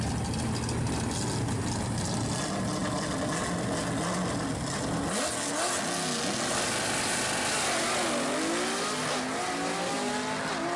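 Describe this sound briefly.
Fox-body Mustang drag car's 5.0 V8 idling loudly at the starting line.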